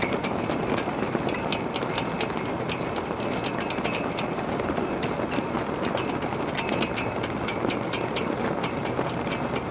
Geunhwa-dong, Chuncheon-si, Gangwon-do, South Korea - at the flagpoles
There is a line of flagpoles at the Korean War Memorial in Chuncheon. This recording was made in association with the early winter wind, and using 2 contact microphones and the external stereo mics of a sony PCM-10 recorder.
1 November 2014, 12:00